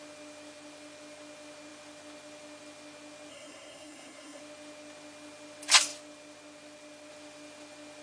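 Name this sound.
hum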